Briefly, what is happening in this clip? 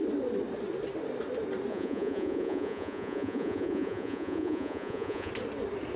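A flock of domestic pigeons cooing together, many low, overlapping coos forming a continuous chorus.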